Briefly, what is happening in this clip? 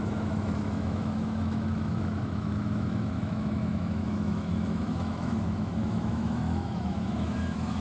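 Off-road vehicle engines running steadily, the note dipping and swelling a few times as a side-by-side works through a water-filled mud hole and a lifted mega truck follows.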